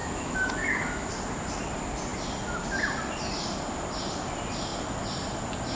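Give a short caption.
Insects and a bird.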